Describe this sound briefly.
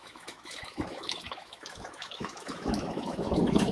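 Hail falling with rain: a dense run of small hailstones striking the patio, pots and plants in quick, irregular ticks over a wash of rain noise.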